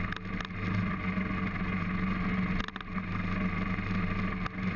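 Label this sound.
motorcycle engine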